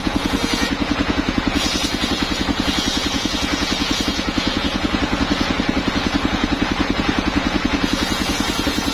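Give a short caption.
Engine of a homemade portable circular sawmill running steadily, driving a large circular saw blade as wooden planks are ripped. A high hiss from the cutting comes and goes several times over the engine's steady drone.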